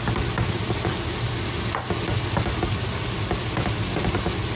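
Fried rice sizzling in a pan as a spatula stirs it, with irregular sharp clicks and scrapes of the spatula against the pan.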